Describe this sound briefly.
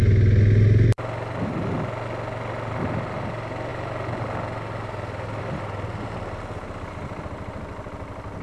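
Polaris Sportsman 570 ATV's single-cylinder engine running at low speed.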